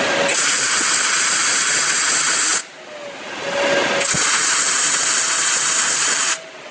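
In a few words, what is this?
MIG welder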